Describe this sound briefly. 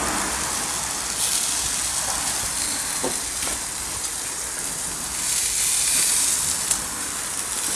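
Food sizzling and frying steadily as it cooks, with a few sharp clicks here and there.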